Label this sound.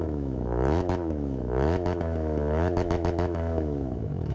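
motorcycle exhaust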